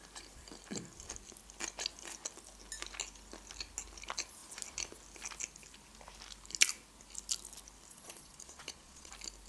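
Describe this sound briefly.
Close-miked chewing of stir-fried noodles: wet mouth clicks, smacks and swallows.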